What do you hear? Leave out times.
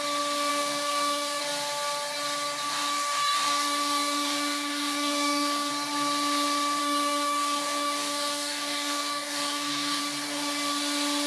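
fCarve CNC router spindle running at a steady whine as the bit cuts through a large sheet of board, with the hiss of the cut underneath.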